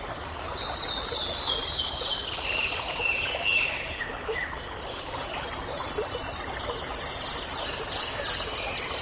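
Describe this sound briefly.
Babbling brook running steadily, with songbirds singing over it.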